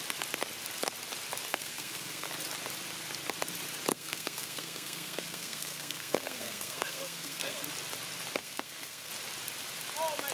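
Rain falling on forest leaves: a steady patter with many scattered drops ticking sharply close by.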